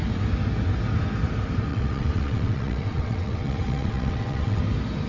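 Combine harvester running steadily beside the header: an even low drone with a faint steady hum over it.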